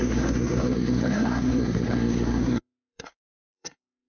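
Yamaha XJ6's inline-four engine idling steadily through a straight-through sport exhaust, with a man talking over it. The engine sound cuts off suddenly near the end and is followed by two short clicks.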